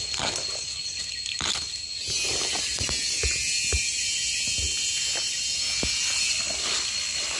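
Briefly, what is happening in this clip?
A digging tool knocking sharply into the ground a few times among dry bamboo leaves, with the leaf litter rustling and crackling as it is worked by hand. Later, a steadier rustle of dry leaves underfoot.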